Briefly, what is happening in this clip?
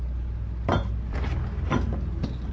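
Kitchen knife cutting a zucchini on a wooden cutting board.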